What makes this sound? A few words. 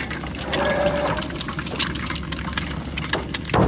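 frying pan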